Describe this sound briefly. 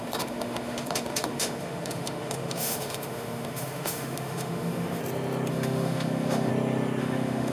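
Small clicks and taps of a soldering iron and pliers against the metal rods and plates of a slot car chassis being soldered.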